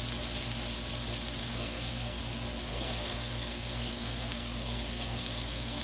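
Balls of ground beef for smash burgers sizzling on a hot Blackstone flat-top griddle, a steady hiss of searing meat.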